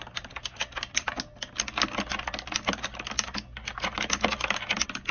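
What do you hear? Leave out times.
Fast typing on a computer keyboard.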